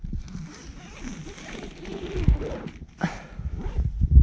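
Door zipper of an MSR backpacking tent being pulled open, with the nylon tent fabric rustling.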